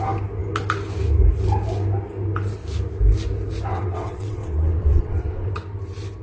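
A cleaver shaving kernels off a cob of sweet corn into a glass blender jar, giving sharp clicks and taps. A few short animal cries come in between.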